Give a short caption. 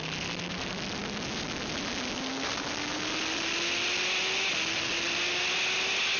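Suzuki GSX-R1000 sportbike's inline-four engine accelerating hard out of a corner.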